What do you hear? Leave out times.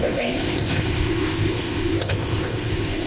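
Metal spatula stirring and scraping stir-fried vegetables and scrambled egg around a sizzling stainless steel pan, with scattered clinks of the spatula against the pan.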